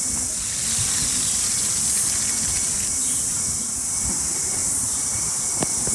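Steady high-pitched insect buzzing that swells slightly now and then, with faint rustling and a couple of soft clicks near the end.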